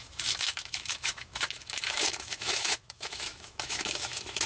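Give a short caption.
Baseball trading cards being flicked and slid past one another in the hands: a continual run of short papery flicks and rubs, in clusters with brief pauses.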